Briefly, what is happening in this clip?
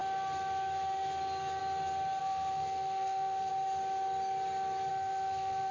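A steady, held horn-like tone that does not change pitch, typical of conch shells being blown, over a dense din of noise from the apartment blocks.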